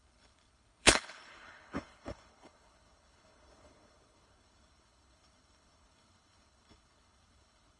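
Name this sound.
air rifle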